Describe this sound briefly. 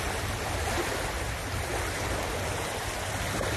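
Small waves lapping steadily on a sandy lakeshore, with a low rumble of wind on the microphone.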